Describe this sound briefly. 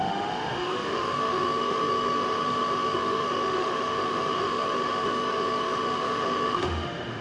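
3 HP Lancashire three-phase 415 V motor, running on single-phase 230 V through a capacitor, slowly winding up to speed.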